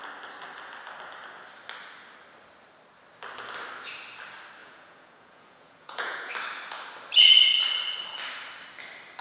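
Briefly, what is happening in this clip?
Table tennis rallies: the ball clicking off the paddles and bouncing on the table in quick runs of hits.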